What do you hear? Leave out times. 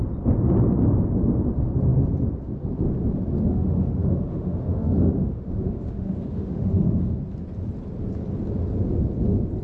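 Thunder of a tropical storm rumbling over steady rain.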